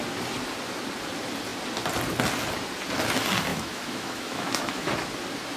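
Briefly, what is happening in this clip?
Plastic fish-feed sacks rustling and crinkling as they are handled, in several short bursts over a steady hiss.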